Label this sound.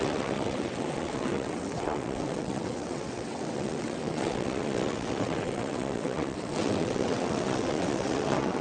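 wind noise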